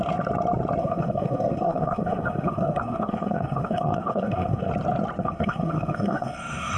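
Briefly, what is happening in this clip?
Scuba diving heard underwater: a diver's regulator breathing, with bubbles gurgling out on the exhales and a short hiss on three inhalations, over a steady drone.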